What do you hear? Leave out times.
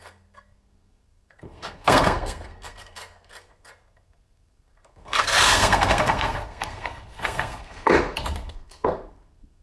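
A few short bursts of clatter, several ending in a sharp knock, separated by dead silence.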